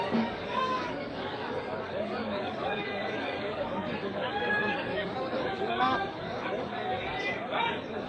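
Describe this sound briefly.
Crowd chatter: many people talking over one another at once, with some raised voices calling out.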